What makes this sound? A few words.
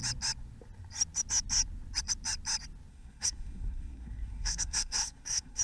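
nestling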